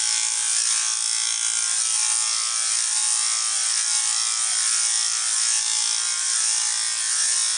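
Electric dog grooming clipper fitted with a plastic attachment guard comb, running steadily as it is drawn through a dog's coat with the grain.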